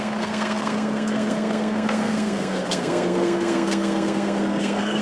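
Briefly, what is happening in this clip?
Inside a moving Volvo B10BLE single-deck bus: engine and road noise under a steady hum from the engine's cooling fan, the vacuum-cleaner-like 'hoovering' sound.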